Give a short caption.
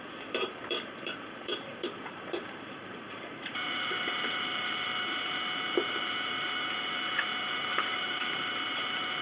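A steady hum of room or recording noise, with sharp clicks and taps of eating at a table.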